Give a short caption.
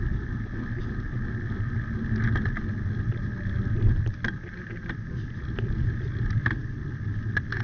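Bicycle rolling fast downhill on a paved road, heard through a handlebar-mounted camera's microphone: a steady rumble of wind and tyre noise, with scattered clicks and rattles from bumps in the road.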